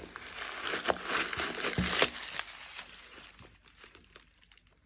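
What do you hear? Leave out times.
Protective paper wrapping crinkling and tearing as hands pull it off the handle and out of a new saffiano leather bag.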